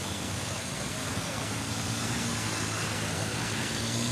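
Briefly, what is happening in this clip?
Muddy floodwater rushing across a road and pouring over a broken edge in a steady, even wash of noise.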